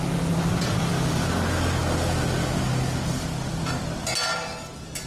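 Electric motor of a 5-litre stainless-steel blender machine running with a steady hum, then winding down near the end. A loud clank sounds about four seconds in, and a lighter knock follows.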